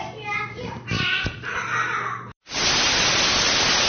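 A small child's voice talking, then it cuts off and a loud, even TV-static hiss starts about two and a half seconds in.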